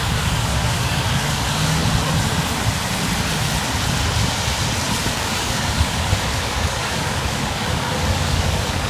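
Police cruisers passing one after another on a wet road: a steady hiss of tyres on wet pavement with a low rumble of traffic.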